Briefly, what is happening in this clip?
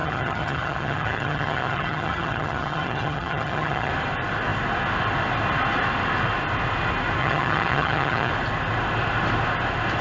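ÖBB class 4124 electric multiple unit running along the line, heard from the driver's cab: a steady rumble of the train in motion.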